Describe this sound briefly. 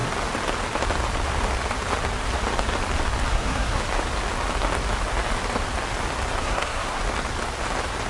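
Steady rain falling on a canopy overhead and on the ground around it, an even hiss of many small drops with no letup.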